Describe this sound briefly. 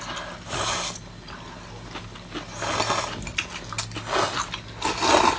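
Several people eating instant noodles: repeated short slurps of noodles and sips of broth from bowls, with chewing in between.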